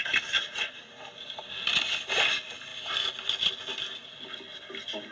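Irregular crackling and rubbing with many scattered sharp clicks, like a handheld recording device being moved and handled against its microphone.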